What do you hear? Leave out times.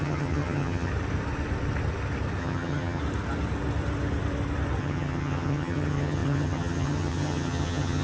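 Car ferry under way: its engine's steady low drone with a constant hum, over water rushing along the hull.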